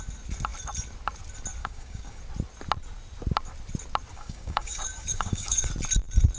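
Footsteps of a walker and dogs on a forest trail: a run of irregular knocks and clicks, at first on the planks of a wooden boardwalk.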